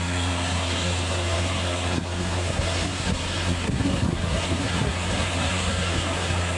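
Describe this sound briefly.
Case IH tractors and a trailed Grimme potato harvester working side by side: a steady low engine drone under the harvester's continuous machinery noise, with a few brief knocks.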